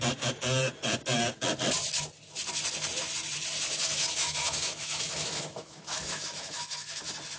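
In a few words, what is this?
scrubbing brush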